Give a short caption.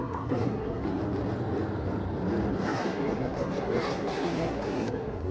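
Grave Digger monster truck's supercharged V8 engine revving up and down as the truck wheelies and drives through the dirt.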